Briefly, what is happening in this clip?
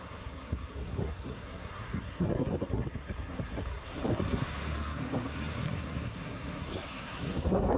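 Wind buffeting the microphone of a camera riding on a moving bicycle.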